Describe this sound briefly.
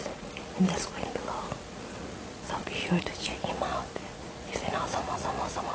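A woman whispering softly throughout, with a few short, sharp clicks scattered through it.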